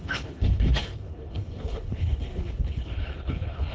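Two dull thumps close together about a second in, over a steady low rumble.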